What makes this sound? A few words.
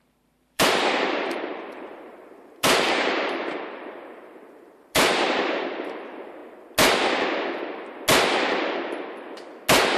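rifle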